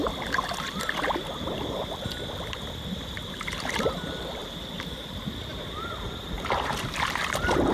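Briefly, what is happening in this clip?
Shallow paddy water sloshing and splashing as a person wades and gropes in it by hand to gather snails, with scattered sharp clicks and splashes.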